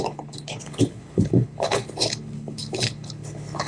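Steel parts of a pistol's bolt and slide being handled and fitted together: a run of small metallic clicks and scrapes as the recoil spring is pushed in and its catch locked, with a pair of heavier knocks about one and a half seconds in.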